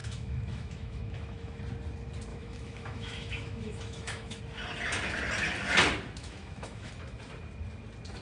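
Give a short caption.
Wire-mesh cage door being handled, its metal rattling, with two sharp knocks.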